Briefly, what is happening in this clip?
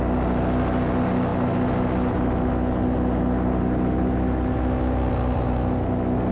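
Paramotor engine and propeller running at a steady throttle in flight, an even engine note that holds its pitch.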